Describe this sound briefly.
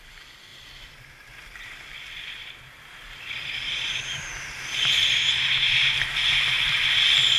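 Skis sliding on groomed snow with wind rushing over the camera microphone.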